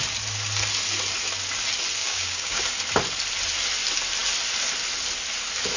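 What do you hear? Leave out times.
Fried potatoes, bacon and eggs sizzling in a frying pan while a wooden spatula stirs and scrapes through them, with irregular sharp knocks of the spatula against the pan.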